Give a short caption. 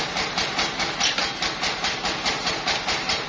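Band sawmill machinery running steadily with no log in the cut, a continuous mechanical rattle and hum, with a few sharp metal clanks as the log carriage's lever clamps are set against the log.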